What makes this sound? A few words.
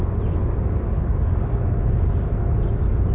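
crow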